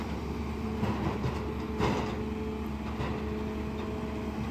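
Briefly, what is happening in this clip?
JCB 205 tracked excavator's diesel engine running steadily under load while the machine digs earth and swings its bucket, with a humming tone that comes and goes as the hydraulics work. Several sharp knocks and clatters of the bucket and soil cut through.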